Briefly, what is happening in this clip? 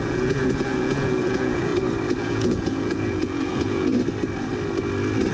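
2018 KTM 250 XC-W TPI fuel-injected two-stroke single running under load on a trail ride, revs rising and falling with the throttle.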